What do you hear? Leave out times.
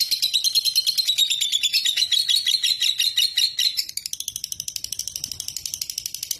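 Lovebird singing a long, unbroken ngekek.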